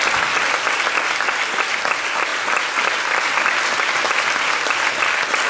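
Theatre audience applauding the cast at a curtain call: many hands clapping in a steady, dense patter.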